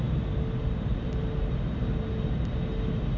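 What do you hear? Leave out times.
Steady cabin noise of an Airbus A320-family jet airliner descending: engine and airflow rumble with a steady hum a little under 500 Hz, heard from inside the cabin.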